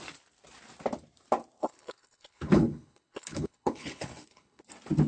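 Split firewood logs knocking together as they are taken from a wheelbarrow and stacked on a woodpile: a string of separate wooden thunks, the loudest about two and a half seconds in and again near the end.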